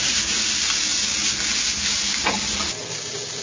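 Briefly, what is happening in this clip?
Slices of meat sizzling in a frying pan over an open wood fire, a steady frying hiss with a few sharp clicks.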